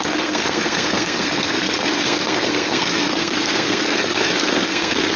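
Steady rain falling, an even hiss with scattered drop ticks, over a steady low hum.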